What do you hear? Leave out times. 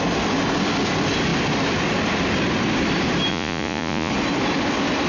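Railroad tank cars of a freight train rolling past, with a steady, unbroken noise of steel wheels running on the rails.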